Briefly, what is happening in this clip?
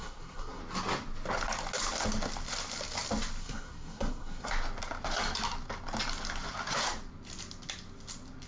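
Cardboard and foil pack wrappers being torn open and crinkled as Upper Deck hockey card blaster boxes and packs are opened by hand, in irregular sharp rips and rustles.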